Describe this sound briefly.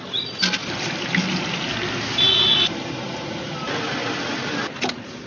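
Cooking sizzle at a street breakfast stall: dosa batter hissing on a hot griddle and vadas frying in oil, with scattered clinks of metal utensils and ladles.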